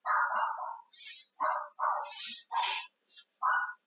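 An animal calling, about six short calls in quick succession.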